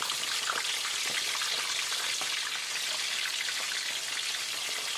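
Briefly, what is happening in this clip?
Pieces of tilapia frying in hot oil in a wok.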